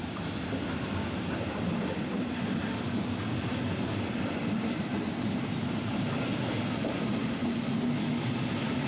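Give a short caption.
Passenger coaches of a night train rolling past at close range, their wheels rumbling and clacking steadily on the rails.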